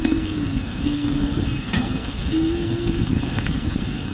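Gaja pieces deep-frying in hot oil in an iron kadhai, the oil sizzling steadily. A perforated metal skimmer clicks against the pan twice, sharply once about two seconds in.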